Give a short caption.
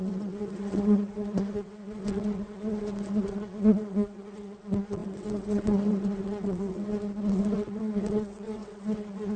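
Many honeybees buzzing together in a continuous low drone that swells and fades.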